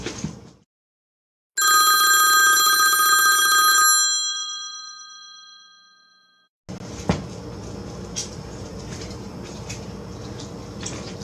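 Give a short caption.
Phone clock alarm tone.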